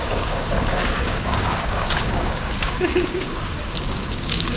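Water from a garden hose spraying steadily over a person and splashing onto wet concrete.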